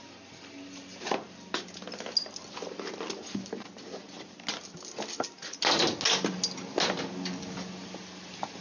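Camera handling noise, footsteps and small clicks, then a front door opening and shutting with a few loud sharp knocks about five and a half seconds in.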